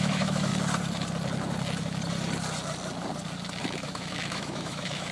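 Thiokol Imp snowcat's engine running steadily as the tracked machine drives away, the hum fading from about half a second in.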